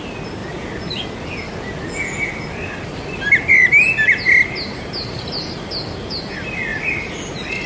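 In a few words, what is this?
songbird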